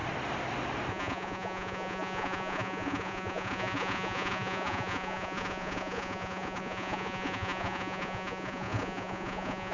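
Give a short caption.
Waves washing against the shore.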